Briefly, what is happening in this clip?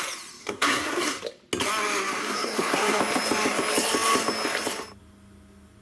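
Handheld stick blender pureeing strawberries in buttermilk and yogurt in a glass bowl, switched on in four bursts.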